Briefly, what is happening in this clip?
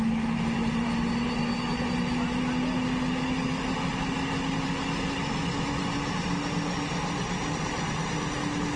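Airbus H145 helicopter's twin turboshaft engines running on the ground with the main rotor turning, spooling up before takeoff. A steady turbine whine slowly rises in pitch as the rotor speeds up.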